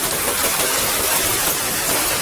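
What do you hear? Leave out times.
Steady rain hissing.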